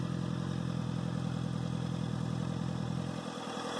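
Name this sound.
motorcycle exhaust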